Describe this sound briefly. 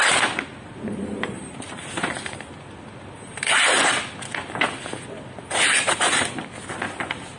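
Freshly sharpened stainless-steel kitchen knife slicing through a sheet of paper.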